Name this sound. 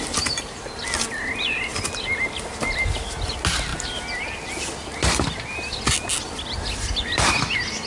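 axe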